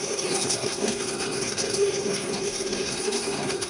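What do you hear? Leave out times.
Electric blade coffee grinder running, whirring steadily as it grinds dried hot peppers and their seeds into powder.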